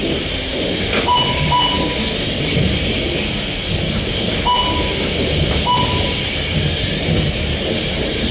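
Lap-timing system beeping as micro RC race cars cross the timing line: four short beeps at a single pitch, a quick pair early on and then two single beeps a second apart, over steady background noise.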